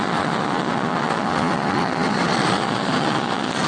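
Steady, even background noise, like a hiss or distant traffic, in a pause between speech, with one faint short click shortly before the end.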